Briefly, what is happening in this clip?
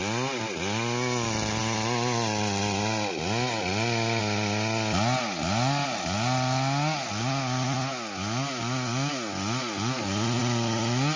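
Stihl MS 382 two-stroke chainsaw cutting through a mahogany trunk at full throttle, its pitch dipping and recovering again and again as the chain loads up in the cut.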